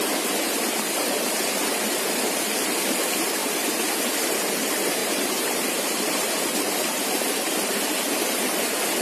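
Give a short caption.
Small ditch stream of shallow water running steadily over rocks, a continuous babbling rush.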